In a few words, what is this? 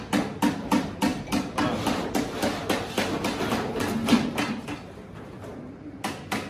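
hammer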